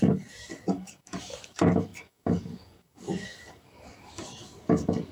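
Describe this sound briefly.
Yarn rustling and scraping as it is pulled and wrapped around the nails of a wooden loom frame, with hands handling the frame: irregular soft rubs and knocks.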